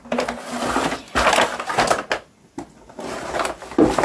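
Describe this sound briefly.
Handling noise: rustling and clattering as things are moved about by hand.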